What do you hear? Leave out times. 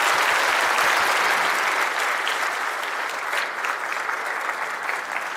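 A large audience applauding.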